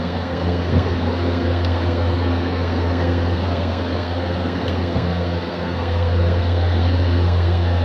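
Steady hum of an electric motor, a strong low drone with a rushing whir over it, growing a little louder about five and a half seconds in.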